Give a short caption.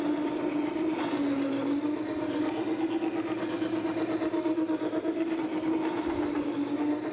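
Makita 98202 horizontal wet-wheel sharpener running with a steady motor hum, a planer knife clamped in its jig grinding against the spinning water stone.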